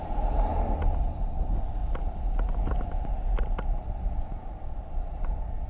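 Steady wind and road rumble on the microphone of a motor scooter riding through city traffic, with a few light clicks scattered through it.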